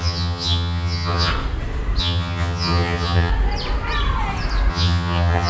Elsenstr., Treptow, Berlin - residential area, ambience
ambience around house near Elsenstr.
Sonic exploration of areas affected by the planned federal motorway A100, Berlin.
(SD702, Audio Technica BP4025)